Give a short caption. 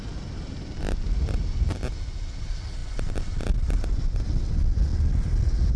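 Steady low rumble of a vehicle riding along a road, with wind buffeting the microphone.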